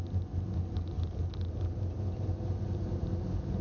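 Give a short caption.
A car driving, its engine and road noise making a steady low rumble.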